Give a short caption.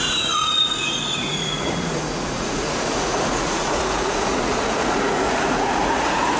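R-68 subway train at a station platform.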